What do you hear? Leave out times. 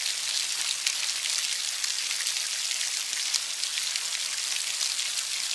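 Steady forest rain falling on leaves: an even, high hiss made of countless small drop ticks, without let-up.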